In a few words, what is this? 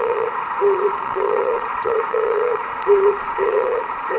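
peacock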